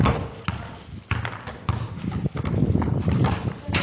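Basketball bouncing on a concrete court: a series of dull thuds, about one every half second or so, over a steady low rumble.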